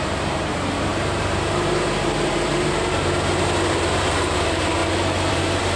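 Manitou telehandler's diesel engine running as the machine drives across soft, muddy ground past the camera, growing a little louder through the middle as it comes close. A brief click just at the start.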